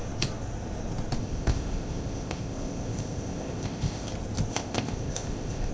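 Irregular light clicks and taps of long fingernails and fingertips on paper as a strip of washi tape is pressed and smoothed onto a planner page.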